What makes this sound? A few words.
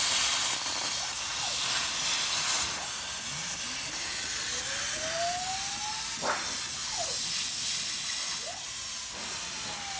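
plasma cutter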